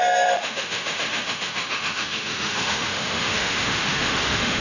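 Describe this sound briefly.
Steam-hauled train running on the line, its wheels clattering steadily over the rail joints.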